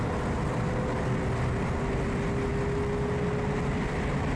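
1949 Cadillac Series 62 convertible with its 331 cubic-inch V8 cruising at highway speed, heard from inside the car: steady engine, road and wind noise with an even hum running through it.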